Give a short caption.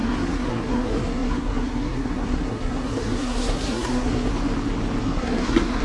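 Apollo Explore electric scooter riding on city streets, heard from its handlebars: a steady rumble of wheels on the road and wind on the microphone, with a wavering motor whine.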